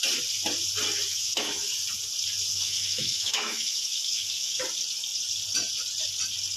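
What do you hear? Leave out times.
Sliced shallots and garlic sizzling in hot oil in a wok, with a steady hiss. A metal spatula scrapes and clicks against the pan many times as they are stirred.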